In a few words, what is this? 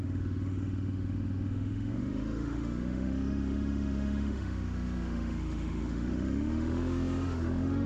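ATV engine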